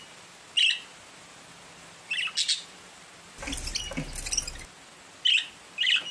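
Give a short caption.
Pet budgerigars chirping: many short, sharp, high chirps in quick clusters with short pauses between them.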